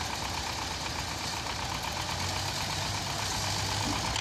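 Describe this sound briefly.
Diesel tractor engines of a Belarus and a Fiat 640 running with a knocking clatter.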